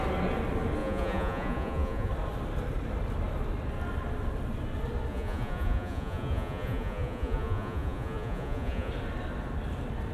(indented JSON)
{
  "title": "Montreal: Square-Victoria Station (rotunda) - Square-Victoria Station (rotunda)",
  "date": "2009-02-20 17:30:00",
  "description": "equipment used: Olympus LS-10 & OKM Binaurals\nSitting in the middle of the rotunda at the foot of the escalator inside the St-Jacques entrance to the Square-Victoria Metro Station. Due to its round shape, the space has a distinct echo that colors the sounds taking place inside and traps the sounds taking place outside. The woman singing is in a long hall about 40 meters away from the rotunda.",
  "latitude": "45.50",
  "longitude": "-73.56",
  "altitude": "25",
  "timezone": "America/Montreal"
}